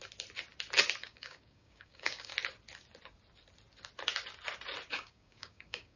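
A small plastic snack wrapper crinkling and tearing as it is handled and opened by hand, in irregular bursts.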